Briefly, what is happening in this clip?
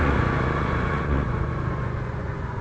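Motorcycle engine running under way with rushing wind noise, heard from the rider's position.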